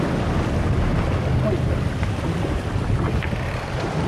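Wind buffeting the microphone over water rushing along the hull of an Impulse 26 sailboat under way, a steady low rumble.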